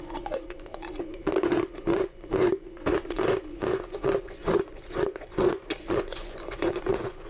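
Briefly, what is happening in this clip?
Chunks of ice being bitten and chewed: many sharp, crisp crunches coming in quick clusters, over a steady low hum.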